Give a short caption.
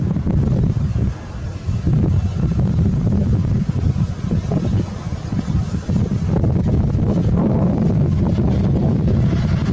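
Boeing 747-8F freighter's four GEnx turbofans at takeoff thrust during the takeoff roll: a loud, deep jet rumble throughout.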